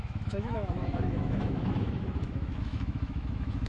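Motorcycle engine idling with a rapid, even low pulse.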